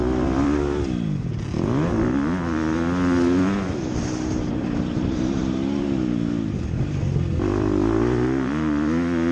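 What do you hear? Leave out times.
Motocross dirt bike engine, close up, revving up and dropping back again and again as the bike accelerates and backs off around the track.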